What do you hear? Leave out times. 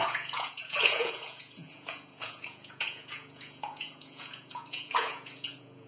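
Water splashing as hands rinse shaving lather off the face and ears at a sink.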